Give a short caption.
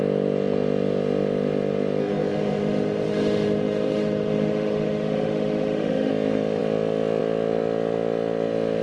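Single-cylinder four-stroke engine of a Honda Vario 110 scooter bored up to 130cc, running through an aftermarket racing exhaust while being ridden, heard from the rider's seat.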